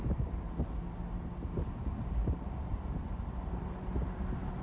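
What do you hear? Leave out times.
Maserati GranTurismo's V8 cruising at steady speed, heard from inside the car.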